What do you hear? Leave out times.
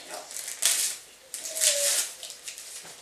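Crinkling and rustling of wrapping as a gift tube is opened and its contents are worked out by hand, in several bursts.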